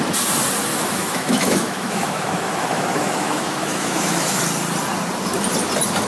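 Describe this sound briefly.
City bus heard from inside, its engine running with steady road and traffic noise.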